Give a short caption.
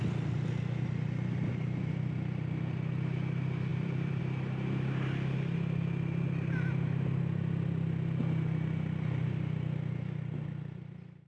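Motorcycle riding along a road, recorded on board: a loud, steady engine drone with road and wind noise.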